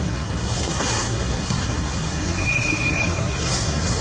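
Steady low outdoor background rumble, with a brief thin high whistle-like tone a little past the middle and a few faint clicks.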